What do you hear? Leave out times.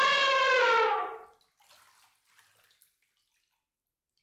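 Elephant trumpeting.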